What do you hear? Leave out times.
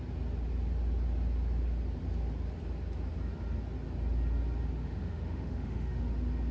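A CAF SRV-I light rail car in motion, heard from inside the cabin: a steady low rumble of the running car.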